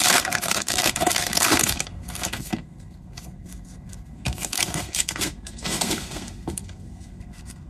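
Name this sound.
foil wrapper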